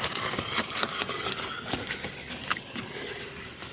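Lit fuse of a fireworks aerial shell spraying sparks, a hiss full of rapid sharp crackles that fades after about three seconds.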